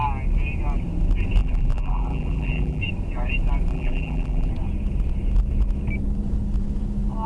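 Steady engine and road noise inside a moving car's cabin, with indistinct speech over it.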